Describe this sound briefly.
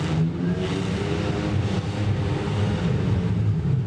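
Chevrolet Opala engine revving hard and wavering up and down while the car spins in a tyre-smoking burnout.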